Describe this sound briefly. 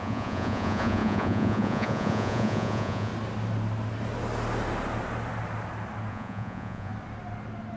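Tower ladder fire truck responding.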